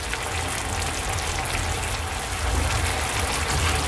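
Chicken thighs sizzling and bubbling in a honey jerk sauce in a frying pan, a steady hiss as the sauce reduces and thickens.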